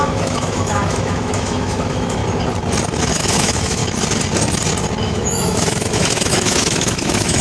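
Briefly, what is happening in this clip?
Interior of an Irisbus Citelis CNG city bus under way.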